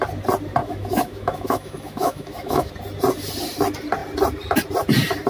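Leatherette piping strip rubbing and scraping as it is handled and pulled along the sewing table. A run of light clicks, about three a second, and a couple of short scrapes near the middle and end, over a faint low hum.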